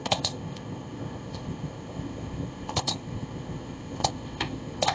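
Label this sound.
computer mouse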